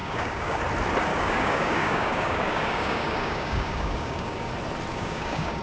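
A rushing wash of noise like surf, swelling about a second in and slowly fading toward the end, over a steady thin high hum.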